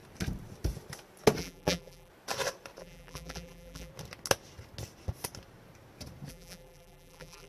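Trading cards and clear plastic card holders being handled: irregular soft clicks and rustles, the sharpest about one and a half and four and a half seconds in.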